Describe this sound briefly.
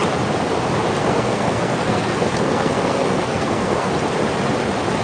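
Fast mountain river rapids rushing over rocks: a steady, full whitewater rush.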